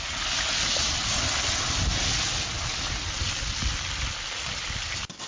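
Cut okra sizzling on a hot tawa over a wood fire: a loud, steady hiss with a low rumble underneath and a couple of soft thumps. It cuts off suddenly near the end.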